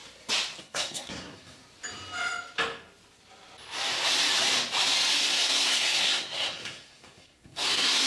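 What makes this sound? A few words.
drill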